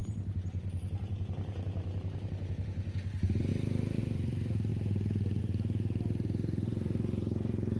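Motorcycle engine running with an even, rapid pulse, getting louder about three seconds in.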